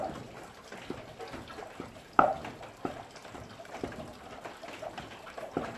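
Cleaver slicing chicken breast on a round chopping block: sharp knocks at irregular intervals, the two loudest about half a second and two and a half seconds in. Under them, the steady hiss of a tap running into a steel sink, left on because it won't turn off.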